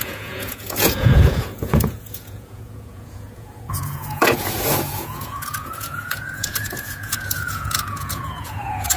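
A siren wailing, slowly rising and falling about once every five seconds, comes in about three and a half seconds in. Under it are small metallic clicks and taps of hand tools, with one sharp click just after the siren starts.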